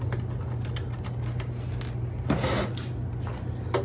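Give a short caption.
Scattered small clicks and taps of a hand screwdriver and fingers on the plastic chassis of a robot vacuum as its motherboard screws are backed out.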